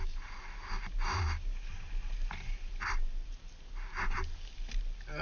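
Four short, breathy rustling noises about a second apart, close by, as the dirt bike rider moves around his stopped bike; no engine is running.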